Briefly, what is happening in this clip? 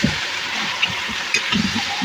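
Bone-in lamb pieces sizzling in hot vegetable oil with onions in a metal pot. Stirring with a wooden spoon brings scattered knocks and scrapes against the pot.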